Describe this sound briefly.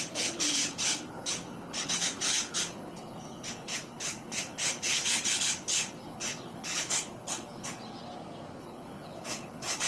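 Cactus wren giving its harsh, rasping scold: three bouts of rapid grating notes. It is an alarm directed at a cat under the tree.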